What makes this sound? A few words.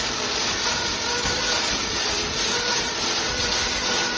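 welder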